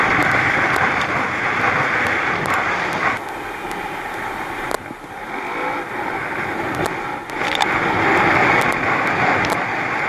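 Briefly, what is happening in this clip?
Thundercat inflatable race boat running fast through swell: its outboard engine under rushing wind and spray on the microphone, with sharp knocks as the hull slams over waves.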